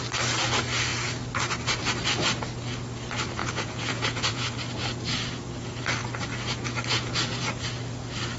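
Chalk writing on a blackboard, faint: short scratching strokes and light taps of the chalk tip, over a steady low hum.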